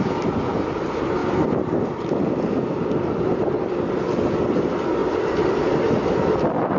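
Steady running noise of a moving vehicle: a continuous loud rumble, with the hiss thinning out near the end.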